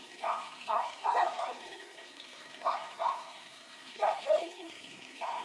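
A dog barking in short runs of two or three barks, over a faint steady trickle of water.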